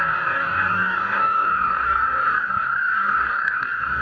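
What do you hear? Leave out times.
BMW R1200GS boxer-twin engine running under way, its revs rising and falling through the bends, under a steady rush of wind noise.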